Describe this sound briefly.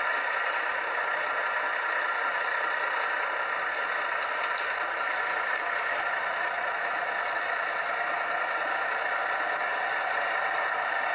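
Steady running noise of a train, a continuous rumble and rattle heard from aboard.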